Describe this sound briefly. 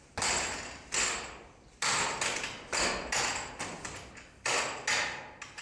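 Wooden dummy (mook yan jong) being struck by forearms and palms. The wooden arms and trunk give a quick, irregular run of sharp knocks with a short ring, sometimes in quick pairs. The knocks thin out in the latter half.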